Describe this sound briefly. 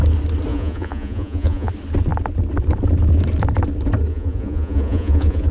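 Mountain bike descending a steep dirt single track, heard from a camera mounted on the bike: a steady low rumble of the ride, with constant clicks and knocks as the bike rattles over the rough trail.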